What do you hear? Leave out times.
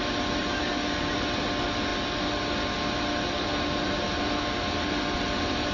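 Heavy machinery running steadily, plausibly the mobile crane's engine and hydraulics holding the load: a constant hiss with a steady whine over it.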